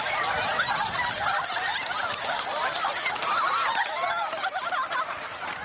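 A crowd of many high voices at once, overlapping and wavering, fading out near the end.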